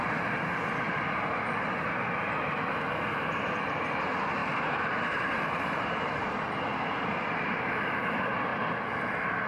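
Boeing 737-800 BBJ2's CFM56-7 turbofan engines running at taxi power: a steady jet whine and rush.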